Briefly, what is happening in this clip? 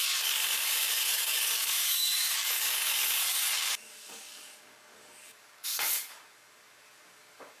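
Table saw ripping thin hardwood strips.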